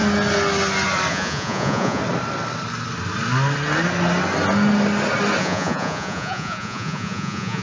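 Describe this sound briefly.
Small six-wheeled amphibious ATV's engine running under load as it drives.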